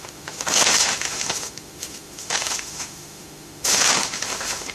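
Clear plastic bags of chainsaw screws crinkling as they are handled and spread out on the bench, in two main bursts about a second in and about four seconds in, with a smaller rustle between.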